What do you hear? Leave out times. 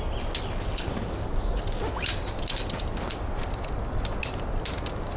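A dome tent being taken down in snow: its nylon fabric and folding poles crinkle and click irregularly.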